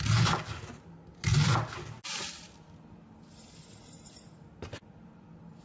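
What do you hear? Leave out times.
Knife chopping rhubarb stalks on a wooden cutting board.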